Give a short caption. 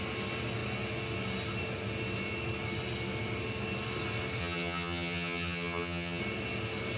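SawStop cabinet table saw running loud and steady while ripping a long board lengthwise.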